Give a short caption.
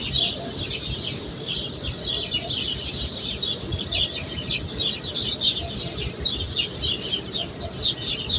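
Many small birds chirping continuously in a dense, overlapping chatter.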